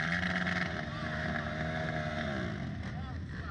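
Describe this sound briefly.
Several four-wheeler (ATV) engines idling steadily together.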